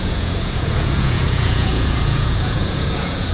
Ln., Rixin St., Shulin Dist., New Taipei City - Cicada sounds
Cicada sounds, Traffic Sound, Hot weather
Sony PCM D50+ Soundman OKM II